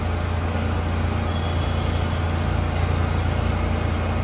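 Steady low rumble and hum on an underground railway platform, even throughout with no distinct knocks or horn.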